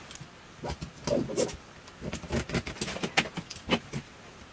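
Light handling noises: a cotton dress shirt rustling on a cutting mat, with a scatter of small clicks and taps from a plastic ruler and a pen being moved and picked up.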